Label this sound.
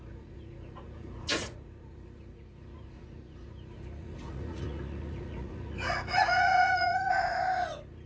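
staple gun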